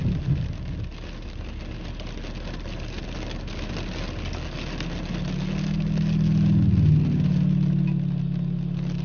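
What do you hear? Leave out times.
Rain beating steadily on a car's windshield and roof, heard from inside the car.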